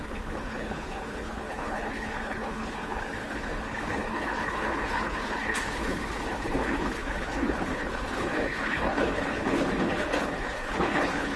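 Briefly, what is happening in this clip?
Meitetsu 1030 series limited-express electric train running, heard from the car's vestibule deck.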